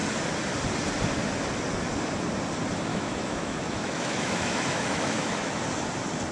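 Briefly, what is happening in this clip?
Ocean surf washing steadily on a beach, with wind on the microphone.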